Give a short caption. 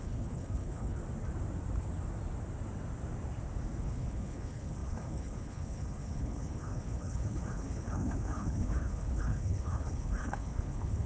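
Cicadas buzzing steadily.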